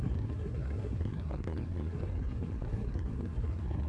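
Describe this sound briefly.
Phoenix 920 Pro XP fiberglass bass boat running at speed under outboard power: a loud, steady rumble of engine, hull and water.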